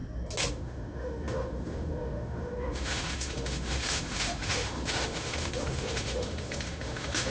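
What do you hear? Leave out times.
Light clicks and clatter of kitchen utensils and containers being handled, over a steady low hum.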